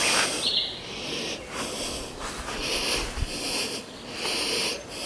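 An insect stridulating outdoors in a steady run of high-pitched, hissy chirps, about two a second.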